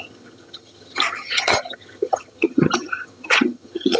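A person chewing a bite of burger close to the microphone: irregular wet mouth clicks and lip smacks, with one sharper smack a little before halfway.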